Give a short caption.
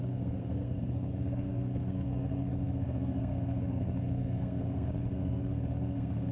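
Snowmobile engine heard from on board the sled.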